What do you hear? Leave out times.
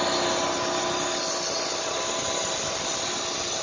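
Diesel walk-behind concrete saw running at full speed, its blade grinding through a concrete slab in a steady, loud, harsh whine.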